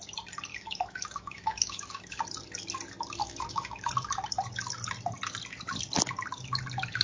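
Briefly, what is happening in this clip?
Water splashing and trickling at the surface of a newly filled Nano Cube 60 aquarium, where the running filter's outflow breaks the surface in a continuous patter of small drips.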